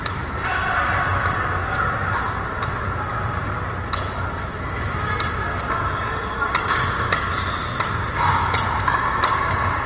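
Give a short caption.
Pickleball paddles striking a hard plastic ball, with the ball bouncing on a wooden gym floor: irregular sharp pops and clicks from this and neighbouring courts, over a steady echoing background hum and murmur in the hall.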